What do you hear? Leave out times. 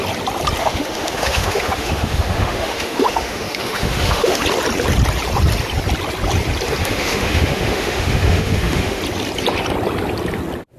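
Shallow sea water lapping and sloshing over shoreline rocks, with wind buffeting the microphone.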